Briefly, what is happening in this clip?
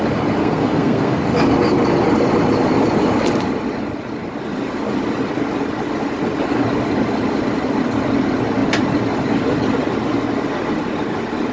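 Boat engine idling steadily while the boat is eased into the dock, with a few scattered knocks.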